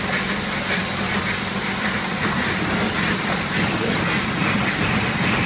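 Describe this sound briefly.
Automatic bottle capping machine running.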